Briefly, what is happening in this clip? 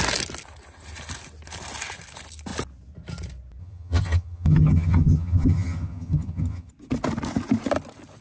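Cookware and groceries being taken out and set down: scattered knocks and clatters.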